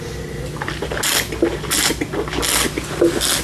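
Red wine being slurped: air drawn through a mouthful of wine in four short noisy draws from about a second in, to aerate it for tasting.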